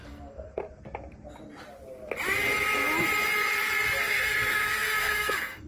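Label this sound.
toy excavator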